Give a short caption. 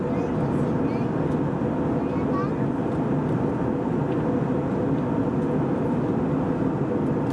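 Steady cabin noise of an Airbus A320-200 in flight, heard from inside the cabin beside the wing-mounted jet engine: an even roar with a constant low hum.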